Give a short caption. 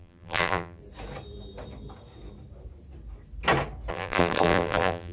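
Hard plastic knocks and clatter from handling the parts of a split AC indoor unit, its long swing louver (flap) among them. A few separate knocks.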